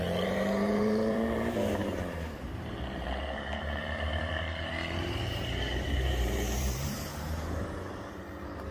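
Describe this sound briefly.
Pontiac Fiero-based Ferrari F355 replica accelerating away, its engine revving up through the gears with the pitch climbing, dropping at each shift and climbing again.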